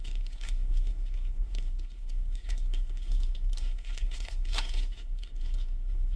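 A 2024 Bowman Chrome foil card pack being torn open and crinkled by hand: faint, irregular crackling, strongest about four and a half seconds in.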